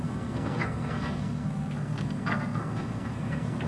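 Steady low rumble of a fishing boat's engine, with faint scattered clicks on top.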